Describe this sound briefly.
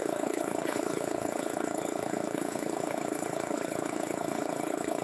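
KNF UN820.3 oil-free dual diaphragm vacuum pump running steadily, a constant hum with a fast, even pulse, as it pumps down a vacuum oven chamber.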